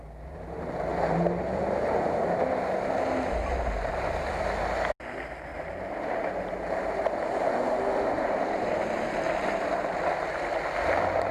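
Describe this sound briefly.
Off-road 4x4 engines revving and labouring through mud, in several short clips joined by abrupt cuts.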